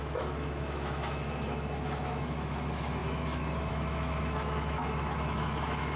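Dynapac single-drum road roller's diesel engine running steadily at close range, a loud, even, low drone.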